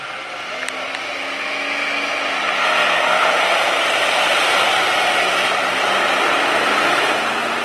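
Off-road 4x4 engine running under load with a slowly rising and falling pitch as the vehicle drives into deep muddy water, joined from about two and a half seconds in by loud splashing and rushing of the bow wave and spray. A single sharp click about half a second in.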